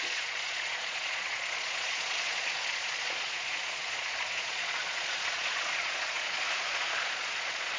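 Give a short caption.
Tilapia pieces deep-frying in hot oil in a wok: a steady, even sizzle.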